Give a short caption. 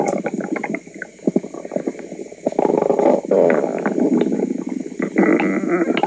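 A person's stomach gurgling and rumbling: a near-continuous run of watery gurgles with short pops mixed in, broken by a few brief lulls.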